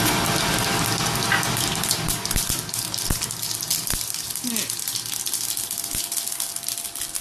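Nigella, cumin and mustard seeds sizzling and crackling in hot oil in a non-stick frying pan while a spatula stirs them: the whole spices being tempered. A few louder sharp clicks stand out between about two and four seconds in.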